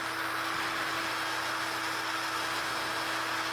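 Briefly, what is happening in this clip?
Cordless drill spinning a sanding pad against a dyed wooden vessel on the lathe, a steady motor tone with sanding hiss, power-sanding back the dye.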